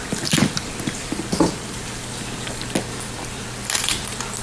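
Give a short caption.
Kitchen shears cutting through raw crab shell and legs.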